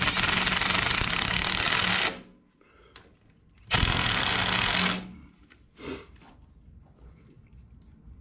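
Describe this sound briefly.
Impact driver hammering bolts home.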